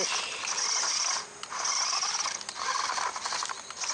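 Toy RC off-road buggy's small electric motor and gearbox whirring in bursts as it is throttled on gravel, with stones crunching and rattling under its tyres; it dips briefly about one and a half seconds in. The low-slung car is catching on the gravel and struggling to move.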